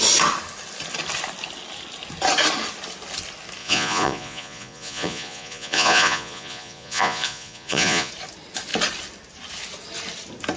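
A spoon scraping and turning rice through chicken masala in an aluminium pressure cooker, in uneven strokes every second or two, coating the raw rice in the masala. A light sizzle runs underneath from the pot on low flame.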